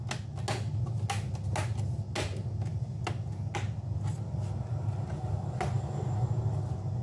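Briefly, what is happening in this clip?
Plastic bottom cover of a Lenovo V145 laptop being pressed onto the chassis, its retaining clips snapping into place in a string of sharp, irregular clicks.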